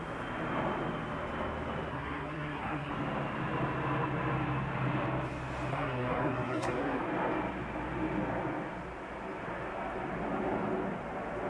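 A loud, steady engine drone with a low hum and a faint high whine that falls slowly in pitch, like an aircraft passing overhead.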